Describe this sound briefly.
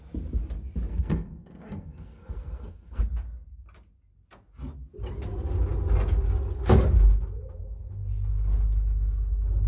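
IFMA T150 traction lift: the doors click and clatter shut.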